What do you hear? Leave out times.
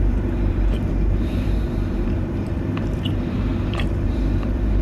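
Someone biting and chewing a soft steamed egg, with small wet mouth clicks now and then over a steady low hum.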